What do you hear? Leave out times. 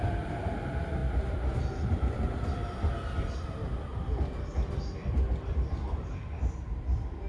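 An orange-and-green electric commuter train pulling into the platform, passing close by with a heavy low rumble and wheels clattering over the rails.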